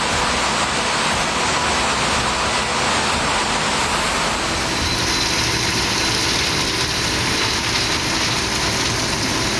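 Torrential cyclone rain driven by gale-force wind, heard as a loud, steady rush of noise. Its character changes abruptly about four and a half seconds in as a different stretch of storm recording begins.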